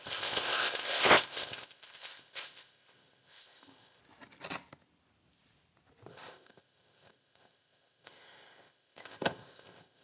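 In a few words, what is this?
cardboard box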